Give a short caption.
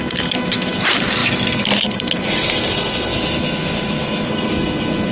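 Irregular sharp clicks and taps from handling a spinning rod and reel, several close together.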